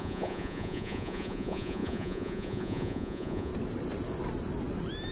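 Steady low wind noise across open desert, with a short, high, rising tone near the end.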